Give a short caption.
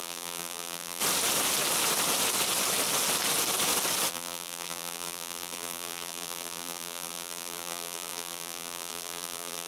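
Steady rain falling, an even hiss of many drops.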